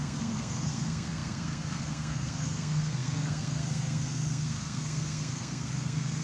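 A steady low engine hum with background noise, like a motor running nearby.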